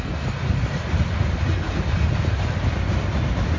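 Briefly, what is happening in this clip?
Freight cars of a mixed freight train rolling past at close range: a steady, loud rumble of steel wheels on the rails with a clickety-clack from the wheels.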